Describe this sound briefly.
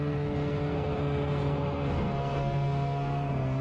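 A 1979 Evinrude 6 hp two-stroke outboard runs steadily, pushing a small aluminium jon boat at speed, with water rushing along the hull.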